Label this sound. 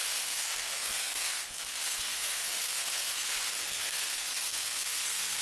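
plastic bag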